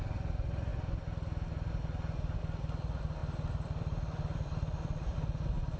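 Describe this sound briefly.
Motorcycle engine running steadily on the move, with a heavy low rumble of engine, wind and road.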